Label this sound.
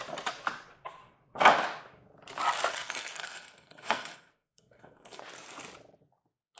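plastic and cardboard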